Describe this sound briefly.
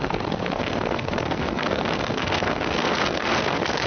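Wind rushing over the microphone of a motorcycle riding at highway speed, mixed with the bike's steady running noise, swelling and easing now and then.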